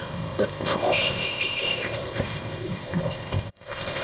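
Wooden spoon stirring raw cauliflower florets into fried beef in a steel pot, with a few light knocks of the spoon against the pot, over a faint background in which a brief high tone is heard about a second in.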